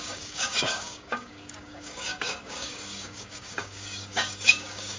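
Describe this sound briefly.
A pad on a stick rubbing and scraping across the hot inside of a copper pan as molten tin is wiped on during retinning, with irregular clinks and knocks of metal.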